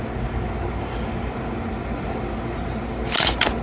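Camera shutter sound, two quick clicks close together near the end, over faint room tone.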